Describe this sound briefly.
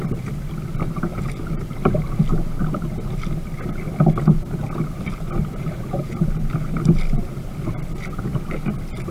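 Water splashing and slapping against the plastic hull of a Viking Profish Reload kayak under way, with frequent irregular knocks and thumps.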